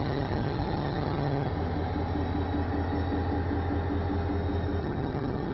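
Diesel locomotive engines running with a steady low drone as the train rolls slowly past.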